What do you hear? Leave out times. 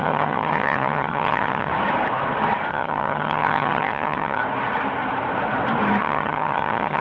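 A car driving, heard from inside.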